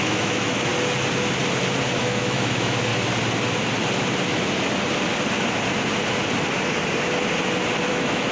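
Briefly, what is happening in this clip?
Steady, loud rushing noise of running machinery.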